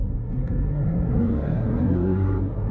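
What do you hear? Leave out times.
Mercedes-Benz SL65 AMG's 6.0-litre twin-turbo V12 running on the road, with steady engine and road noise.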